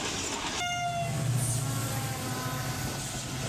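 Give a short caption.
Diesel locomotive hauling a passenger train passing close by, with loud rumble and wheel clatter on the rails.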